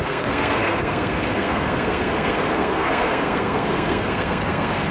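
Airliner's engines running close by: a loud, steady rush of noise that holds level throughout.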